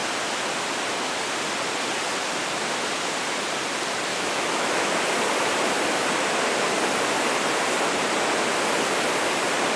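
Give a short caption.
Stream flowing.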